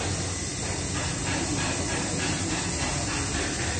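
Steady low hum under a faint hiss, with faint, indistinct voices in the background.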